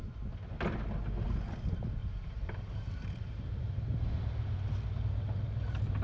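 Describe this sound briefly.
Ford F-150 pickup's engine running as the truck plows snow.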